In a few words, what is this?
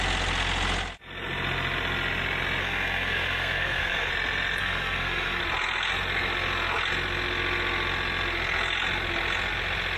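tractor engine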